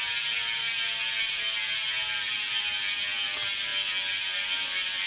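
Industry Nine Torch rear hub freewheeling as the wheel coasts: a continuous high buzz from its pawls ratcheting over the drive ring, which engages every 3 degrees. The pitch falls slowly as the wheel loses speed.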